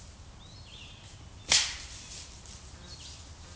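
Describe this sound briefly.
Woodland ambience: scattered short bird chirps over a faint steady background.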